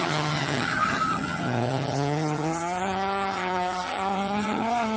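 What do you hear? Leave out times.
Autobianchi A112 rally car's four-cylinder engine revving hard, its pitch climbing and dropping over and over as the car accelerates and slows through a tight cone course.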